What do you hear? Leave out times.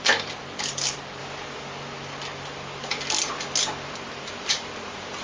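Scattered sharp metallic clicks and clinks of a ratchet wrench and bolts as a bracket is unbolted from a Nissan Leaf electric motor and gearbox unit. There are about ten irregular clicks, some in quick pairs, over a faint steady hum.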